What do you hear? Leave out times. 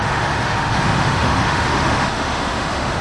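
Road traffic: cars passing close by over a steady engine rumble.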